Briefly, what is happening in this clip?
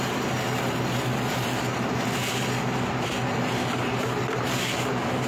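Steady hum and whir of café cooling machinery (refrigerated drink dispenser and air conditioner).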